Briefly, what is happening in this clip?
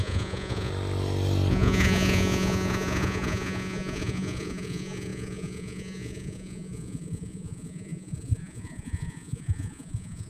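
A motor vehicle engine passing close by.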